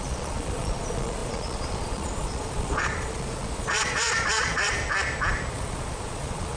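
Duck quacking: a single quack, then a run of about six quacks at roughly four a second.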